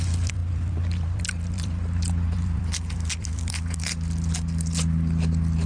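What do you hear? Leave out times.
Close-miked chewing and wet mouth clicks of someone eating, with many short sharp clicks scattered throughout. Underneath runs a steady low hum that slowly fades.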